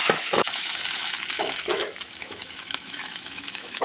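Pieces of taro root (arbi) sizzling as they shallow-fry in hot oil in a pan, with a few sharp knocks among the sizzle. The sizzle is loudest at first and dies down over the next few seconds.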